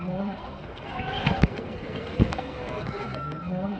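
Several people's voices talking and calling out over water, with water sloshing and a few sharp knocks.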